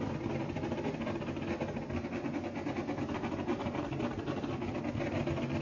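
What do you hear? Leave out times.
Handheld gas torch burning steadily as it is swept over wet acrylic paint: a continuous rushing flame with a fast flutter.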